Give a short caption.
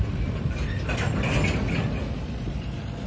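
A tractor towing a string of empty sugarcane wagons on narrow-gauge rails: low steady engine and wheel rumble.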